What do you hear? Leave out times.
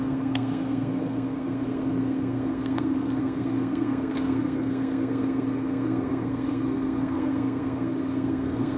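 Steady electric hum of an induction cooktop under a stainless-steel pot, with a faint low pulsing beneath it. A few light clicks and scrapes of a spoon against the pot as rice is stirred.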